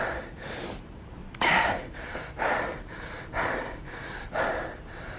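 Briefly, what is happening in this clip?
A person breathing hard, close to the microphone: short puffs of breath in and out.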